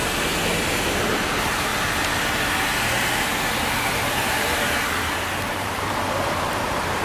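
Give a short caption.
Steady city street traffic noise with a low, even hum.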